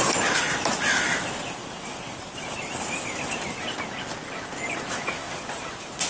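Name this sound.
dog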